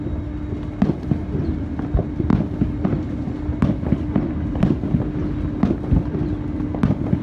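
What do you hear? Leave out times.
Aerial fireworks exploding.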